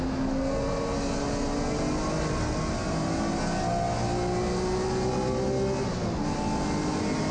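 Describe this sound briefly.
BMW M3 race car's straight-six engine heard from inside the cabin at racing speed, its note climbing under throttle and dropping away under braking and gear changes several times, over a constant rumble of road and drivetrain noise.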